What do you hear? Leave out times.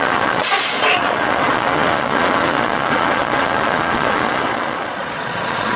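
1957 Mack H-63 cab-over semi tractor's diesel engine running as the truck drives slowly around.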